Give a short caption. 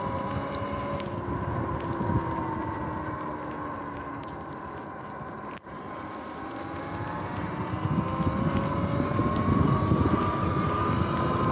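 Electric bike's hub motor whining.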